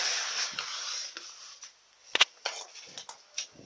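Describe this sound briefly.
Rustling and handling noise as a camera is pushed past cloth curtains.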